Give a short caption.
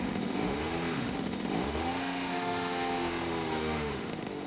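CRRC 40cc two-stroke petrol model-aircraft engine running steadily at high speed, turning a wooden propeller.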